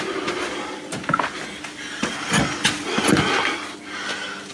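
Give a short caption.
Scattered scuffs, knocks and rustling of someone moving through a narrow rock-cut cave passage, with a few louder scraping bursts.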